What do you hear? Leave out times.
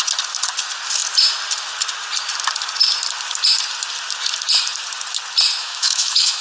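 Small birds husking sunflower seeds at a feeder: European greenfinches cracking shells with their bills, a quick irregular run of small sharp clicks and crackles with husks pattering on the tray.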